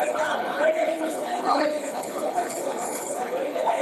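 Several voices talking over one another, with crowd chatter around them.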